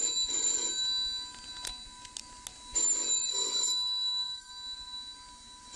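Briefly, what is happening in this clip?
Telephone ringing in a double-ring pattern.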